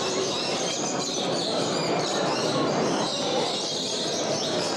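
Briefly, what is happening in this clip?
Dense, steady chorus of many caged show birds chirping and singing at once, with faint crowd chatter underneath.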